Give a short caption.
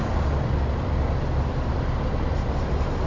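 Motorcycle riding slowly through a road tunnel: a steady low engine and road rumble.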